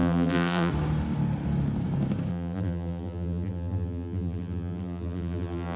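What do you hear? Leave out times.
1983 Kawasaki GPZ 750's inline-four through a LeoVince SBK aftermarket exhaust, the bike accelerating and slowing as it is ridden around; the engine note climbs and falls over and over, with several fast rises.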